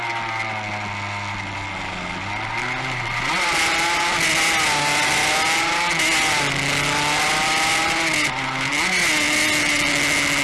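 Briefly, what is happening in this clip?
Classic Yamaha racing motorcycle engine heard from on board, revving hard through the gears: the pitch climbs, drops at each gear change, and climbs again.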